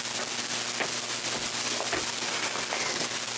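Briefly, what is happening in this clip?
Steady hiss and faint low hum of room tone, with a few faint, irregular ticks.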